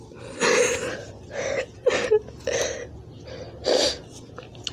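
A person crying: a handful of short sniffs and sobbing breaths, about a second apart.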